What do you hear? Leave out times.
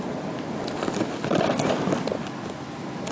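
Paperboard tea boxes being handled: faint rustles, scrapes and light taps.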